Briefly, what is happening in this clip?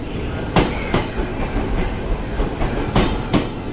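JR East 209 series electric train rolling slowly past on the platform road.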